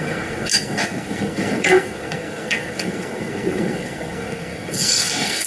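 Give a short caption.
Rice paper wraps with mushroom filling deep-frying in a pan of hot oil.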